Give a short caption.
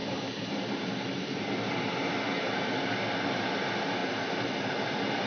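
A steady mechanical drone with a low hum running under it, like a small engine running.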